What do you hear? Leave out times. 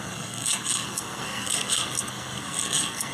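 Knife chopping fresh herbs on a wooden cutting board.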